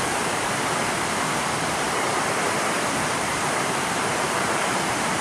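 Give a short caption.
Waterfall pouring over a low dam into river rapids: a steady, unbroken rush of water.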